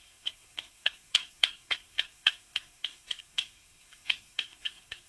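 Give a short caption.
A tarot deck being shuffled by hand.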